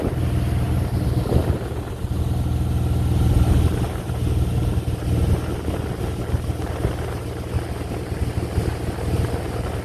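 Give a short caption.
Motorboat engine running steadily under way, with a strong low hum.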